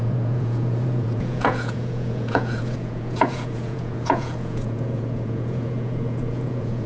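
Kitchen knife chopping on a cutting board: four sharp, evenly spaced strikes, under a steady low hum.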